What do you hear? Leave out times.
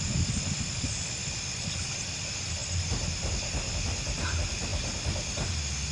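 Steady outdoor chorus of insects such as crickets, a continuous high trilling, over an uneven low rumble.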